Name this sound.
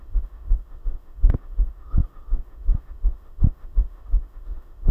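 footsteps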